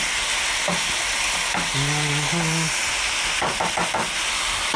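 Sliced beef sizzling in a nonstick frying pan, stirred with a wooden spoon that knocks against the pan now and then, with a quick run of four knocks near the end.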